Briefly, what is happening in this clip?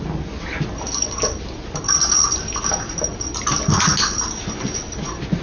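Blue Weimaraner moving about on a rug, nosing and mouthing a small toy ball, making soft scuffs and knocks.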